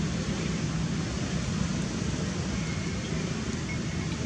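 Steady rushing background noise with no distinct calls or knocks in it.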